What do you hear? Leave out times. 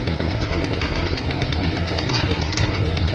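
Airship's piston engines idling, a steady engine sound with a fast, even pulse.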